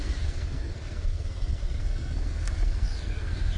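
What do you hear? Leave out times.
A motorcycle's engine runs steadily under way as it rides along, with a continuous low rumble.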